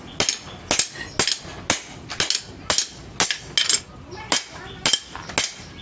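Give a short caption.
Hand hammer striking a forged steel cleaver blade on a small steel post anvil.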